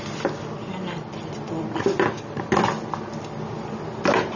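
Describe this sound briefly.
Kitchen handling sounds: about a dozen irregular sharp knocks and clatters as cut pieces of corn cob are handled on a wooden cutting board beside a plastic bowl.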